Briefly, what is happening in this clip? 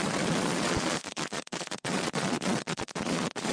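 Fireworks finale: a dense, continuous barrage of bursts recorded as a loud, distorted wall of noise.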